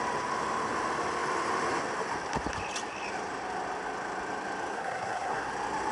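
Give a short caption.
Racing go-kart's motor lapping a track.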